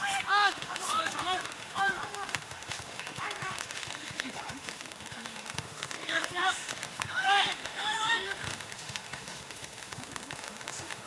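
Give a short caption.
Teenage footballers shouting calls to one another across an outdoor pitch during play, in short bursts throughout, too distant and overlapping to make out words.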